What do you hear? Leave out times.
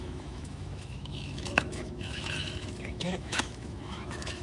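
Dog snapping at and biting a chunk of snow or ice on a concrete sidewalk.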